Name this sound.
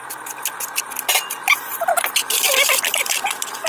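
frying oil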